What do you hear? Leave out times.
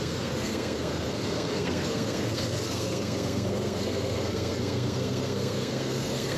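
Empty GDT gondola ore wagons rolling past close by.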